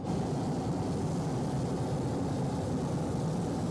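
Hot-air balloon gas burner firing: a loud, steady rush of burning gas, held open to heat the envelope so the balloon does not sink.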